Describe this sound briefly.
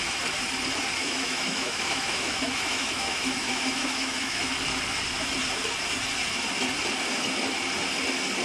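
Steady engine and road noise heard from inside a moving vehicle travelling at an even speed, with a constant low hum under it.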